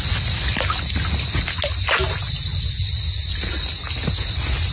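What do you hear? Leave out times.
A steady high insect chorus, with scattered sharp clicks and knocks throughout.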